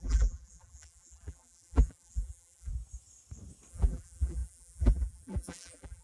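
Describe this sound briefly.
A dozen or so irregular low thumps and bumps at uneven spacing.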